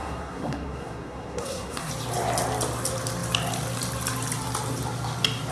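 Tap running into a sink for hand-washing; the water comes on suddenly about one and a half seconds in and then runs steadily.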